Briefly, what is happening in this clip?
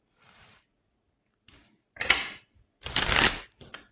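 A deck of oracle cards being shuffled by hand.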